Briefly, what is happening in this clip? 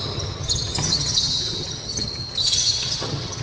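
Basketball bouncing on a hardwood court amid short, high sneaker squeaks from players cutting across the floor.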